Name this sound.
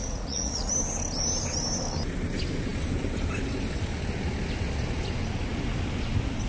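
bird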